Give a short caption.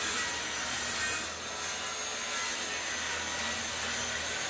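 Handheld electric circular saw running at full speed and cutting along the ends of wooden roof slats: a steady high motor whine with the rasp of the blade through wood.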